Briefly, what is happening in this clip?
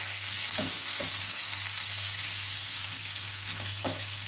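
Hot oil sizzling in a nonstick frying pan.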